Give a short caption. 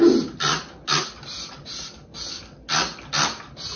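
Hand-pumped trigger spray bottle misting a hanbok on its hanger.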